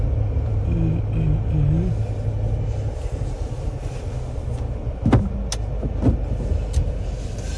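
Steady low rumble of a car's engine and road noise heard from inside the cabin while driving, with three short, sharp clicks a little past the middle.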